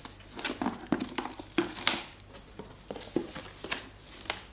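Cardboard shipping box being opened by hand: the top flaps are pulled apart and rubbed, with irregular scrapes and knocks of cardboard.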